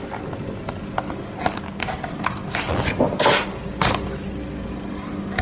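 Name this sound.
book pages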